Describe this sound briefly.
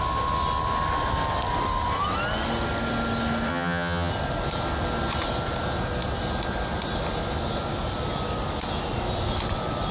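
RC model airplane's motor and propeller whining overhead.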